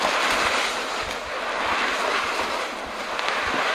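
Loaded black plastic sled dragged over a gravel and dirt road: a steady scraping rush of plastic sliding on grit and stones.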